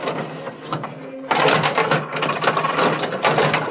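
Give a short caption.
Gretzky rod hockey table in fast play: steel rods sliding and twisting in their holes, and the plastic players clacking against the puck and the boards in a rapid rattling clatter.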